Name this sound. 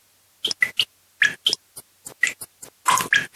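clicks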